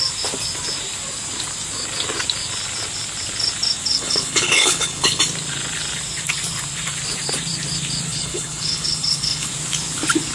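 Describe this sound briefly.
Crickets chirping in short repeated trills over a steady high insect drone.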